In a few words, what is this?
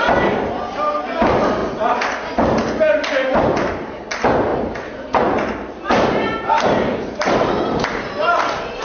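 wrestling ring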